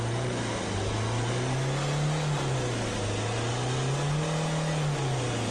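2007 Kia New Sorento with about 290,000 km, its engine revved up slowly and let back down twice, heard at the tailpipe. This is a free-revving run to show the exhaust smoke.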